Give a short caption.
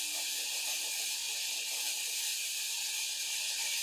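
Sawmill band saw blade cutting lengthwise through a large log: a steady hiss of the blade in the wood as it throws out sawdust, unbroken throughout.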